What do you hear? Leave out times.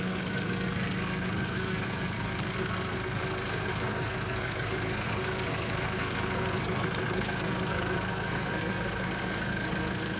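Kubota M108S tractor's diesel engine idling steadily, heard close up at the open engine bay.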